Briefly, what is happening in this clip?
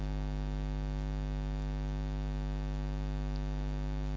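Steady electrical mains hum, a low buzz with evenly spaced overtones that does not change.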